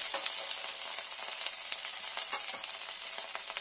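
Nigella seeds frying in hot mustard oil in a stainless steel kadai: a steady sizzle with many small pops. A steel spatula stirs through the oil at first.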